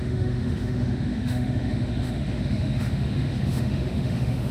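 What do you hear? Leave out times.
A steady low machine hum and rumble, unchanging in pitch.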